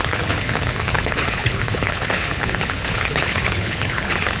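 Rain falling on river water and a wooden boat: a steady hiss with many scattered sharp drop ticks.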